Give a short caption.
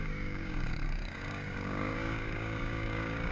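Dirt bike engine heard from the rider's helmet, revving up and down as it rides a dirt track. The pitch drops and climbs again several times as the bike slows and accelerates, with wind rushing over the microphone.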